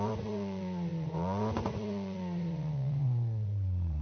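Car engine revved twice through an aftermarket stainless canister muffler: each blip rises quickly in pitch, then the revs fall back slowly.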